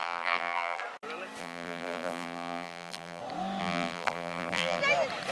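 Voices of bystanders, then after a cut a rally car's engine running steady and then revving up in pitch about three and a half seconds in, with a few sharp knocks and voices over it.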